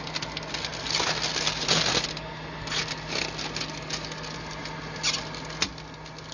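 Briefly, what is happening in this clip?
Window tint film being peeled off a tractor cab's glass.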